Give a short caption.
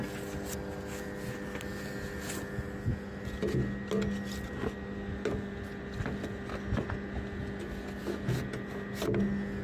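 Steady electrical hum made of several even tones. Over it, paper rustling and handling clicks come now and then.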